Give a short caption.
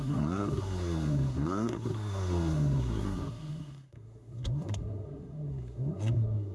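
Audi S3 8V's turbocharged 2.0-litre four-cylinder through a REMUS stainless-steel cat-back sport exhaust.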